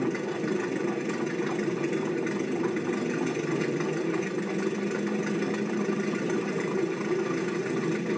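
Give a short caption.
A steady mechanical running sound with a rattle, like an engine idling.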